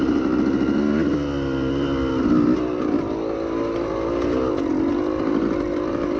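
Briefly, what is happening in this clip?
Yamaha YZ250 two-stroke dirt bike engine under way, its pitch rising and falling again and again as the throttle is opened and closed along a trail.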